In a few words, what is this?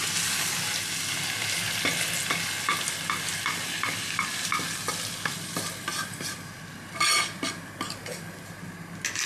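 frying sauce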